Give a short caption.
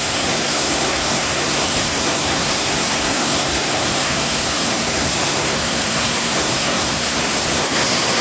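Waterfall pouring over a rock ledge into a pool: a steady rush of falling water.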